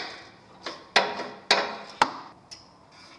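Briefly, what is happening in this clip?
Metal hand tools clinking and knocking against a truck's underside as a mechanic works on it from a creeper: scattered single knocks.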